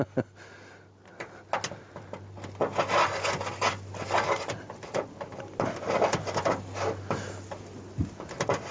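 Irregular scraping and rubbing, with small clicks, as the end of a gray 14-gauge direct burial wire is worked by hand to strip its insulation.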